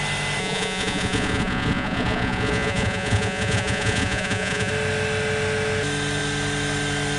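A boat's reverse-osmosis water maker running: a steady mechanical hum from its pump. Its note shifts to a new pitch about two-thirds of the way through.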